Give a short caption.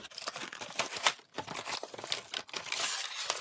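Plastic blister packaging crinkling and cardboard backing tearing as a toy package is pulled open by hand: a busy, irregular crackle with a couple of brief pauses.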